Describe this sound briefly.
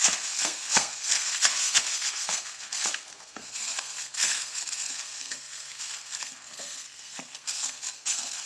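Irregular clicks, creaks and knocks from an OSB crate lid and the packing beneath it as they are pressed down underfoot.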